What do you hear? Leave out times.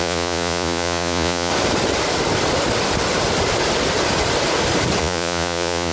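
Tiu Kelep waterfall pouring onto the rocks: a steady, unbroken rush of falling water.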